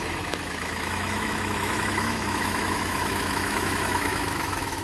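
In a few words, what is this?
tractor engine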